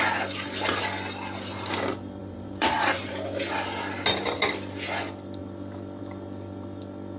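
Crisp fried dough pieces tipped from a glass bowl into a pot of soup, with a clink and a few seconds of rustle and slosh. This is followed by a metal ladle stirring the soup and knocking several times against the stainless steel pot.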